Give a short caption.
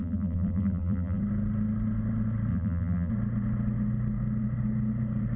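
KTM Duke 390's single-cylinder engine running steadily while riding, its pitch drifting gently up and down with the throttle.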